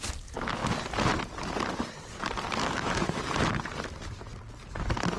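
Plastic sheeting and tarp crinkling and rustling in irregular bursts as they are pulled back by hand.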